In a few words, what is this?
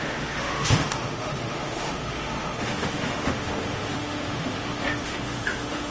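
water tap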